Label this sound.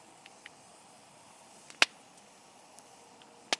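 rustling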